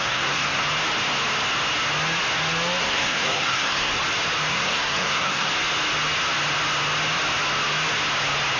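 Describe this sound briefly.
A vintage 440-class two-stroke racing snowmobile engine at full race revs, heard very loud from on board.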